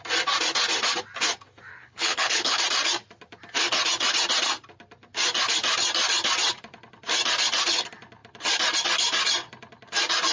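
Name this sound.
file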